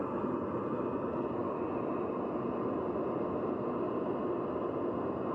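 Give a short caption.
Pink noise test signal played through an amplifier and speaker driver: a steady, even rushing noise, strongest in the lower middle range.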